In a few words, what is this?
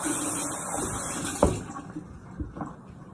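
water tap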